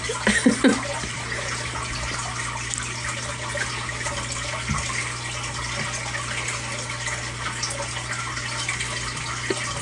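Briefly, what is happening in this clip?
Steady hiss of background noise, like distant running water, over a low steady hum.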